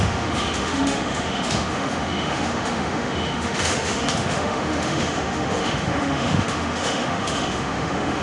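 Eating by hand: fingers mixing rice on a metal plate, chewing and scattered small mouth clicks, over a steady background hiss.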